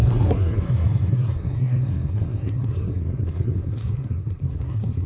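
A steady low rumble, with a few faint, sharp clicks from hands handling a wire crimper and a crimped butt connector on engine wiring.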